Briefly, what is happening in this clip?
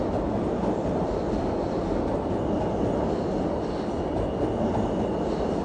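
An R160A-1 subway train on the J line entering the station.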